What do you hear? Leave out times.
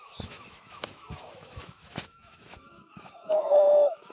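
Clicks and rubbing of a phone being handled close to its microphone.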